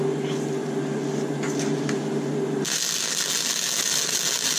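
Wire-feed welder humming steadily, then about three seconds in the arc strikes and crackles loudly and evenly until the end.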